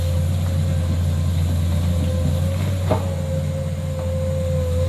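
Komatsu hydraulic excavator's diesel engine running steadily under load while the bucket works in mud: a constant low hum with a steady whine over it. One short knock comes about three seconds in.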